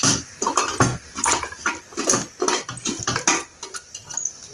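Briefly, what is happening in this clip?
Metal spoon scraping and knocking against a cooking pot as meat stew is spooned out into a glass dish.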